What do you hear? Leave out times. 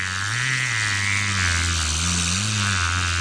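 Killer whale making a loud, droning, engine-like buzz, imitating a boat motor, its pitch wavering up and down.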